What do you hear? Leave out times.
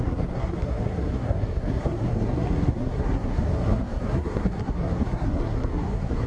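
Bass boat running across the lake on its outboard motor: a steady, loud rush of wind over the microphone mixed with the engine and water noise.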